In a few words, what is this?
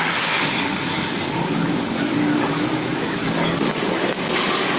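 machinery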